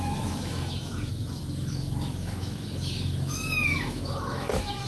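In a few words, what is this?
animal call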